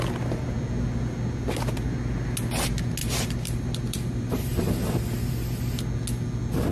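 A steady low hum with scattered sharp clicks; from about two and a half to four and a half seconds in, the high hiss of an aerosol spray can being sprayed onto a sneaker, and a single low thump near the end.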